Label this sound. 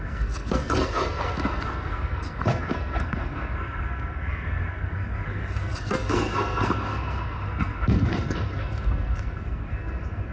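tennis racket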